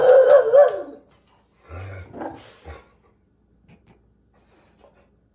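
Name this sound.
dog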